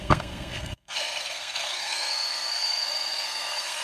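A short metallic clink, then a portable bandsaw's motor starting: its whine rises over about a second and settles to a steady high pitch as the blade runs.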